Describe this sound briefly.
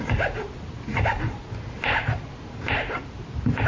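Kitchen knife cutting raw abalone on a wooden cutting board. It starts with scattered soft slicing strokes.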